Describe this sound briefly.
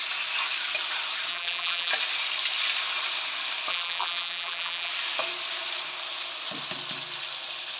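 Hot oil sizzling steadily in a wok as turmeric-coated pieces fry, with a few short scrapes and knocks of a spatula against the pan.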